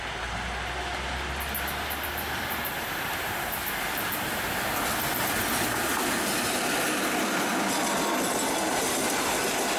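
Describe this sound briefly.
Express passenger train hauled by a ChS2K electric locomotive passing close at speed.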